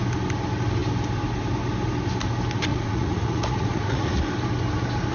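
A steady low hum with a few light clicks and a soft thump of thin picture books being handled, taken one by one from a boxed set.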